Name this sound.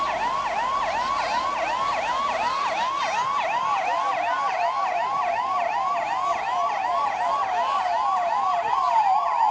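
siren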